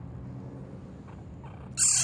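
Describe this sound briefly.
Young marten kits calling.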